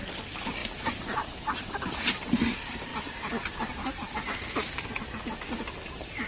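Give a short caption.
A flock of domestic ducks feeding: many scattered soft clicks of pecking and shuffling.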